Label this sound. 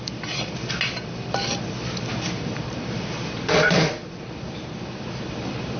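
kitchen tap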